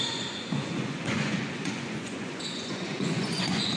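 Volleyballs being hit and bouncing on a hardwood gym floor: a sharp smack every second or so, five or so in all, with a few high squeaks from shoes on the court near the end, in the echo of a large gym.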